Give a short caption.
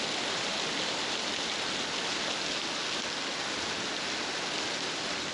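Steady rushing of sea water, the surf washing below a fishing pier, even and unbroken throughout.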